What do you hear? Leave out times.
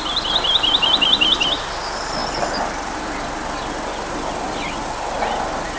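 Two songbirds singing in turn.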